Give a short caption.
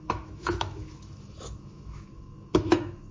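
Kitchen handling: scattered clicks and knocks of things picked up and set down on the counter.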